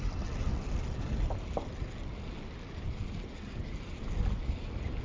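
Strong wind buffeting the microphone: a loud, uneven low rumble that swells and drops with the gusts.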